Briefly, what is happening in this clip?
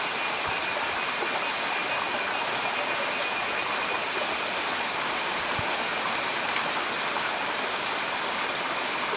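Steady forest ambience: an even hiss with a high, steady whine on top.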